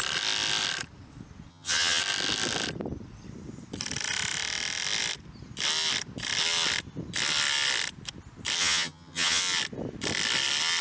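Miniature GAU-8 cannon sound unit, a small electric motor spinning a length of tubing on its shaft, fired in about nine short buzzing bursts of half a second to a second each, with puffs of powder blown from the barrel by an air pump.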